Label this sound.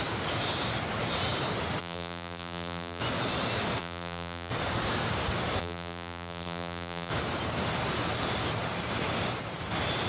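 insects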